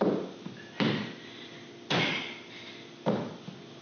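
Four thuds about a second apart as hands and feet hit the floor during burpees with a jump.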